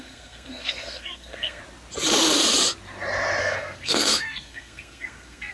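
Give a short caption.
A person sneezes.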